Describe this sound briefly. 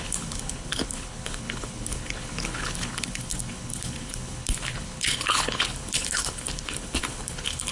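Close-miked chewing and biting of chicken wings: a steady, irregular run of crisp crunches and sharp wet clicks.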